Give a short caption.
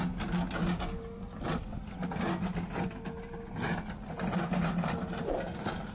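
JCB 3DX backhoe loader's diesel engine running under load while the backhoe digs, with repeated knocks and scrapes from the bucket and arm working the soil.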